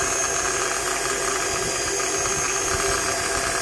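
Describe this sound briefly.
Electric countertop blender running at a steady pitch, blending mint leaves with lemon juice, sugar and water into a smooth drink.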